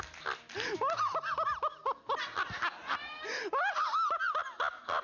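A man laughing hard and fairly high-pitched, in runs of short ha-ha bursts with brief breaks for breath.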